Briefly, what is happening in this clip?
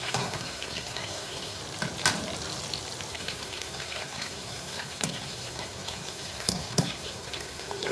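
Battered chicken pakora deep-frying in hot oil in a wok: a steady sizzle with scattered sharp pops and clicks, the pieces stirred now and then with a slotted spoon.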